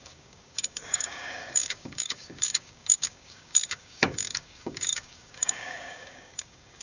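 Ratchet clicking in irregular bursts, with two short rasping strokes, as a spark plug thread chaser is worked back and forth in a Ford 300 inline-six cylinder head, cleaning carbon-clogged plug threads.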